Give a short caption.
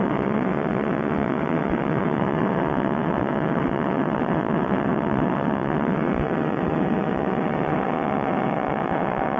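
Fresh Breeze Monster two-stroke paramotor engine and propeller running steadily at cruise power, a constant engine drone mixed with rushing air.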